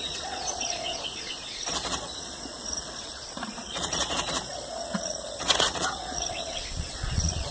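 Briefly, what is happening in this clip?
Insects chirring steadily, with scattered sharp snaps and crackles of an Asian elephant tearing at bushes with its trunk.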